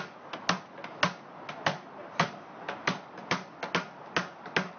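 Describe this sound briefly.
A cooper's hammer strikes a hoop driver, driving the steel hoops down onto an oak whisky barrel.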